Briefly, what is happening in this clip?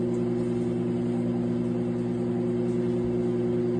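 Countertop microwave oven running: a steady, unchanging hum.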